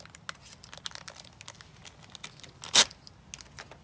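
Clear plastic parts bag crinkling as case pieces are pulled out of it, a run of small crackles with one louder crackle about three seconds in.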